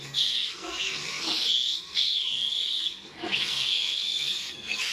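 A piglet squealing in distress as it is held up by its legs: a string of long, high-pitched screams, each a second or so, broken by short gaps for breath.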